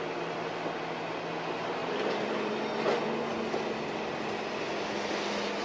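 Train running along the track: a steady rumble with a low engine hum that rises slightly about two seconds in, and a few faint clacks.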